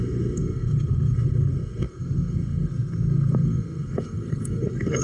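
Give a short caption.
A macaque chewing and biting mango, with scattered small wet clicks, over a steady low rumble.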